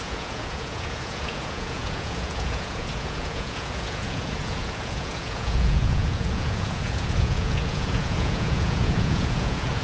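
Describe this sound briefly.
Heavy rain falling steadily on wet paving during a thunderstorm.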